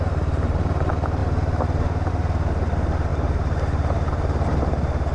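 Honda CB500X parallel-twin motorcycle engine running steadily at low revs as the bike rides slowly over a rough, stony dirt track. The pitch holds level, with no revving, and a few faint clicks sound over the engine.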